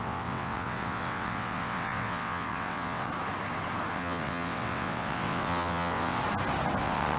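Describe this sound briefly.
Steady hum of road traffic.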